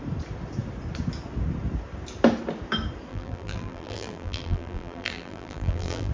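Metal spoons clinking and scraping against ceramic and stainless-steel bowls as two people eat, a handful of scattered light clinks.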